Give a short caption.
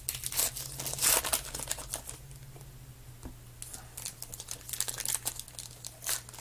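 2020 Topps Heritage baseball card packs being torn open and their wrappers crinkled by hand, in irregular bursts of crinkling, over a steady low hum.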